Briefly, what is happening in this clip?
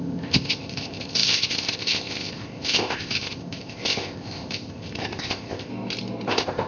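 Scattered light scrapes, clicks and crinkles of a plastic utensil spreading glaze over a meatloaf on a foil-lined baking pan, with fingers brushing the foil. A steady low hum runs underneath.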